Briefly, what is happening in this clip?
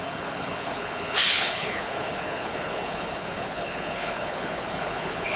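Union Pacific double-stack container train rolling past, its wheels squealing: a thin high squeal runs throughout.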